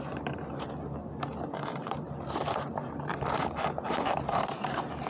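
Clear plastic blister of a Hot Wheels toy-car package crackling and snapping in irregular clicks as it is worked loose from its cardboard backing card, the clicks coming thicker in the second half.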